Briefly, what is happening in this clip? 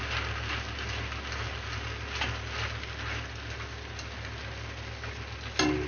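Maggi noodles sizzling in hot oil in a steel kadai while a metal spatula stirs them.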